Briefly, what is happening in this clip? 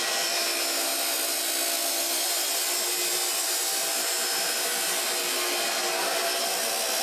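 DeWalt abrasive chop saw cutting through metal stock: a steady motor whine over the grinding hiss of the cut-off disc in the metal.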